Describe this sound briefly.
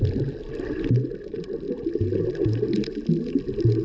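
Water sloshing and gurgling, muffled as heard by a camera held underwater, with a steady low rumble of moving water and a few short knocks.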